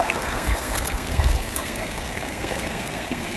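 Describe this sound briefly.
Shallow creek running steadily over gravel riffles, a continuous trickling babble.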